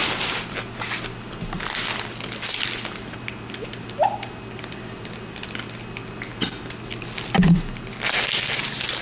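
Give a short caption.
Close-up eating sounds: chewing and crunching bites of a cheeseburger, with its paper wrapper crinkling in the hands.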